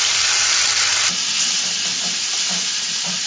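Onion, ginger and garlic paste sizzling in hot oil in a kadhai. From about halfway through, a wooden spatula stirs and scrapes it in repeated strokes.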